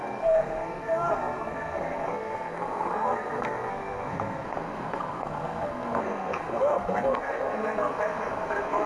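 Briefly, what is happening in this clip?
Many overlapping voices of spectators talking, a steady babble with no single clear speaker.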